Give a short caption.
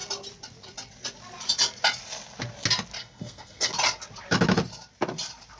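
A wooden spoon knocks and scrapes in a metal pot as rice is stirred, with clinks of a steel pot lid.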